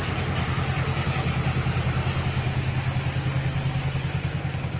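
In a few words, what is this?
vehicle engine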